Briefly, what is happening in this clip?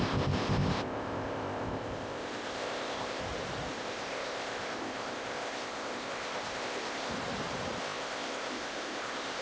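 Ocean surf breaking and washing up a sandy beach: a steady, even rush of water.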